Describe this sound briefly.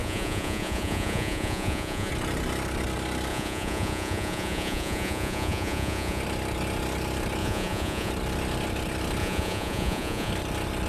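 Motorized bangka (outrigger boat) engine running steadily under way.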